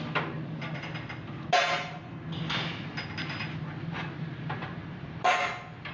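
Metal clanks and rattles from a tine cultivator's folding wing and its long hand lever as the lever is worked and the frame lifts. The two loudest clanks come about one and a half seconds in and about five seconds in, over a steady low hum.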